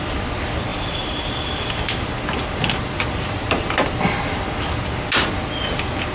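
Scattered light clicks and taps from the rocker arms and valve adjusters of a Nissan H20 engine being handled as the rocker shaft assembly is set onto the cylinder head, with one sharper click a little past halfway.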